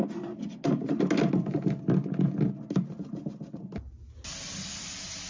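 Rigid PVC drain pipe and P-trap fittings being handled and pushed together, a run of light plastic knocks and clicks. About four and a half seconds in, a steady hiss starts abruptly and holds.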